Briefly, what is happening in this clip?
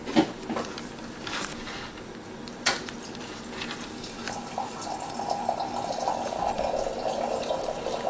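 Small sheet of origami paper handled and folded by hand on a tabletop: a few soft clicks and crinkles.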